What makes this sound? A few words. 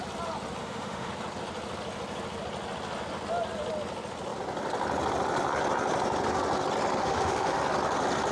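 concrete mixer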